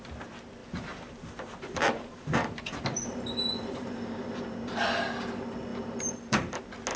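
Wooden cabinet doors being handled, with several knocks, a few short high squeaks around the middle and a rustle, over a steady low room hum.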